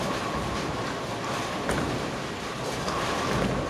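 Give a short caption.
Bowling alley din: balls rolling down the lanes in a continuous rumble.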